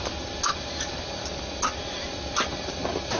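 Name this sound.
dough kneading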